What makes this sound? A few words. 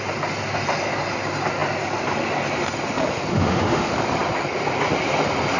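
train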